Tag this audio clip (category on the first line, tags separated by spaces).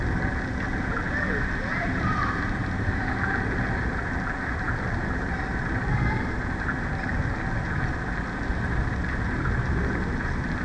Soundscapes > Nature
sound-installation data-to-sound raspberry-pi soundscape alice-holt-forest nature field-recording natural-soundscape